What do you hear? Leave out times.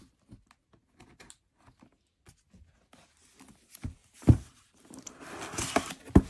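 A cardboard shipping box is handled and opened: packing tape is slit with a blade and torn, with cardboard flaps scraping and crinkling.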